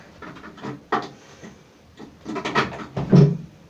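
A few light clicks and rustles of things being handled, then a cluster of knocks ending in one sharp bump a little over three seconds in.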